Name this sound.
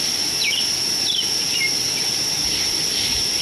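birds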